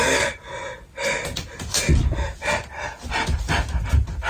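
A man gasping and panting hard as he braces himself to jump onto a spiked pain mat, with a few dull low thumps in between.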